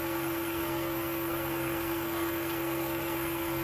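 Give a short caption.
Steady electrical hum with one constant mid-pitched tone over faint hiss.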